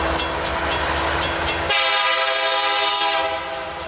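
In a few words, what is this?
train horn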